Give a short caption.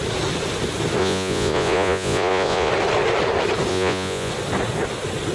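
Wind buffeting the microphone over the wash of sea and surf.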